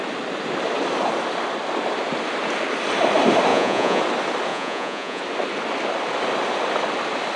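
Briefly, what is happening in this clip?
Ocean surf washing onto a beach.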